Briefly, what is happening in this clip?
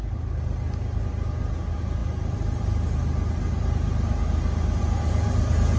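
Diesel locomotives of a Norfolk Southern freight train approaching, their low engine rumble growing steadily louder.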